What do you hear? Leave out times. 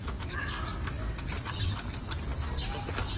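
Brief chirps of small birds now and then, over frequent soft clicks.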